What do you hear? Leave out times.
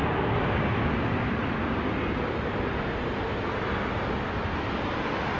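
Boeing 777-200ER's GE90 jet engines running as the airliner rolls out and slows on a wet runway after landing.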